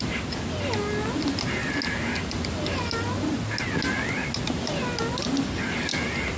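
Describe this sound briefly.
Rubber bands being looped off the pegs of a plastic Rainbow Loom with a hook: scattered sharp little clicks and snaps, with faint squeaky glides in between.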